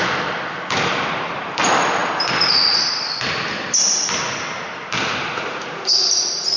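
A basketball bounced on a hardwood gym floor, about eight irregular bounces roughly a second apart, each echoing in the large hall. Short high squeaks of sneakers on the court come in between.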